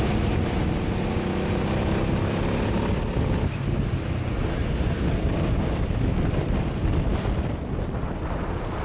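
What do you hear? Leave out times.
Onboard sound of a Honda-powered Prokart racing kart: the engine rises in pitch as it accelerates out of corners and drops back each time the driver lifts, several times over, with wind noise on the microphone throughout.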